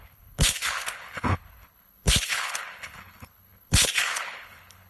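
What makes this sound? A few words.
rifle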